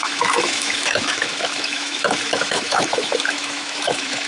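Plastic clips and filter panels of a robotic pool cleaner's filter cartridge being turned and fitted: a run of light, irregular clicks and knocks over a steady hiss and a faint hum.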